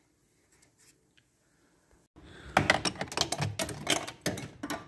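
Quick, irregular run of clicks and scrapes from hand-tool work on a car battery as its terminals and clamp are undone and it is lifted from its tray, starting about two and a half seconds in after a near-silent pause.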